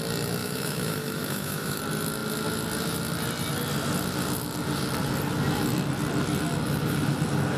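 Two pit bikes' small single-cylinder engines running hard at high revs, a steady buzz, as the bikes race down a drag strip.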